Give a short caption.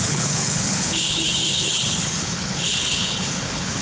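A motor vehicle engine running steadily nearby, a low even hum throughout.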